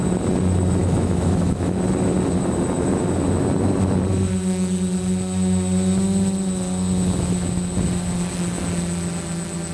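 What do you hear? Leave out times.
DJI F450 quadcopter's brushless motors and propellers, heard close from the onboard camera. The motors spin up with slowly rising pitch.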